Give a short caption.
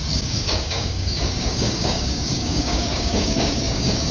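A Kintetsu express electric train pulls into the platform and slows alongside.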